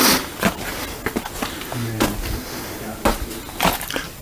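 Footsteps crunching and scraping over loose rock and rubble, with irregular sharp knocks as stones shift underfoot.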